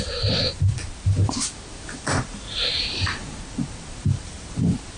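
Sleeved playing cards being handled on a playmat: light clicks and taps as cards are picked up and set down, with two brief swishes of cards sliding.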